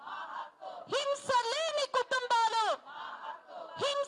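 A woman shouting a slogan in long, held, high-pitched phrases from about a second in, as at a protest. Quieter crowd noise fills the gaps before and after her.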